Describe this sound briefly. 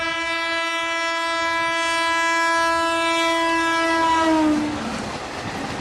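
WAP4 electric locomotive's horn sounding three long blasts as the express approaches at speed.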